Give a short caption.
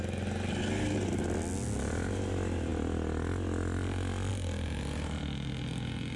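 Trail motorcycle engine running under load off-road, its revs rising and falling over and over as the throttle is worked, with the bike clattering over rough ground.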